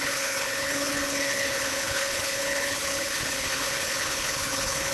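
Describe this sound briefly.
Angle grinder with a cutting disc switched on and cutting through the steel shell of an AC compressor: a loud steady whine over a grinding hiss.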